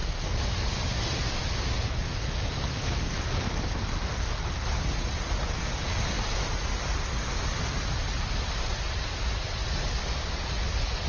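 Sea surf washing and breaking over shoreline rocks, with wind buffeting the microphone in a steady low rumble.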